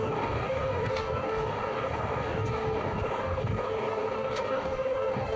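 A motor running steadily with a fixed hum, with a couple of faint sharp clicks.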